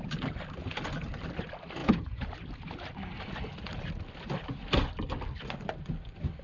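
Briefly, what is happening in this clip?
Water slapping against the hull of a small drifting boat, with scattered clicks and a few sharper knocks.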